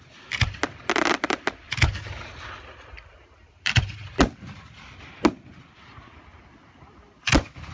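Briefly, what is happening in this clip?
Aerial firework shells bursting overhead.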